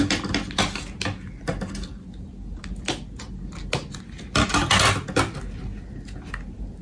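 Scissors cutting into a cardboard Pringles tube used as a soap mould: a run of sharp snips, clicks and crackles of the tube wall giving way, densest a little over four seconds in. A knock at the very start as the can is handled on the table.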